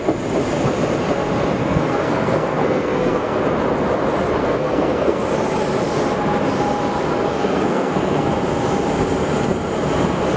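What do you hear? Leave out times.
Melbourne Metro Comeng electric multiple-unit train running along the platform.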